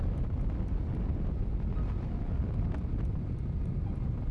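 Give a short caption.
Steady, loud low rumble of riding a motorcycle, with wind buffeting the phone's microphone over the engine and road noise.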